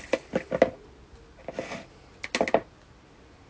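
A lemon being zested on a handheld rasp grater: three short runs of quick, scratchy clicking strokes, with short pauses between them.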